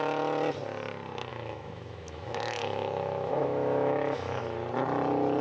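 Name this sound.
rally car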